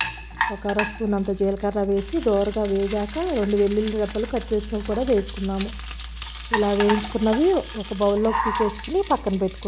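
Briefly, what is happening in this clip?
Green chillies, coriander seeds, cumin and garlic sizzling as they fry in oil in a pan while being stirred. A person's voice rises and falls in pitch over the sizzle.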